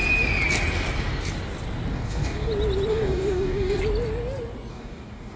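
Outdoor ambience with a steady low rumble and bird calls: a high, drawn-out whistle near the start, then a trembling, wavering cooing call, typical of a pigeon, lasting about two seconds. The sound drops to a quieter hush about four and a half seconds in.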